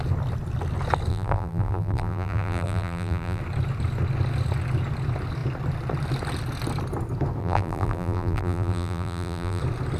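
Wooden river boat's engine idling with a steady low hum, with a few faint clicks.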